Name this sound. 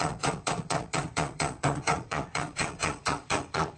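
hammer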